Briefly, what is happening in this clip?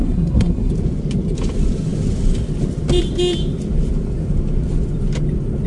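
Steady engine and road noise inside a moving Mitsubishi car.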